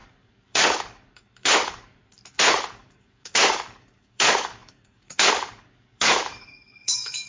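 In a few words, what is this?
rifle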